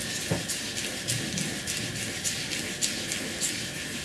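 Flat paintbrush stroking back and forth over wet paint on paper: a soft, scratchy swish with each stroke, about two or three a second.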